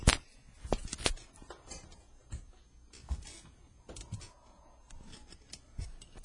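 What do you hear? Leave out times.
Handling noise of a webcam being picked up and moved about: a run of irregular clicks and knocks with rustling between.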